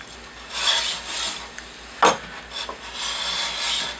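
Lie-Nielsen medium shoulder plane shaving the shoulder of a rabbet in wood, two rasping strokes: a short one about a second in and a longer one near the end. A single sharp knock about two seconds in, the loudest sound.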